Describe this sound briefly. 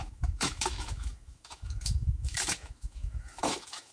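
Irregular sharp snaps and crackles of dry material being broken and crumpled by hand, with a low rumble of handling in places.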